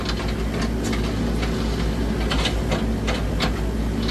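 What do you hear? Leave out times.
A heavy engine running steadily at a low, even pitch, with scattered knocks and clatter on top.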